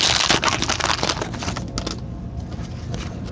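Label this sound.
card pack wrapper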